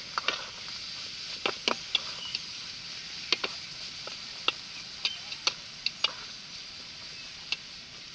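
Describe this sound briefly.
Oil and spice paste sizzling in a pan with small taki fish (spotted snakehead), stirred with a metal spatula that clinks and scrapes against the pan.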